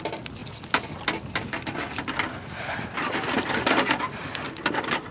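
Wood fire crackling and snapping in a steel fire pit, with light metal clinks as a wire grill grate is set down over it.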